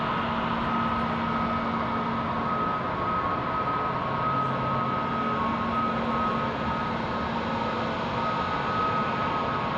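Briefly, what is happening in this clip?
Airbus A321neo jet engines running at taxi power.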